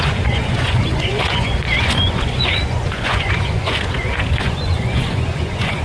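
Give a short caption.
Small birds chirping again and again in short wavy calls, over scattered light clicks and a steady low rumble on the microphone.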